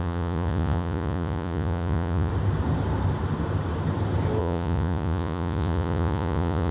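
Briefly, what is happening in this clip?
Steady engine drone and road noise heard inside a truck's cab while driving along a wet motorway.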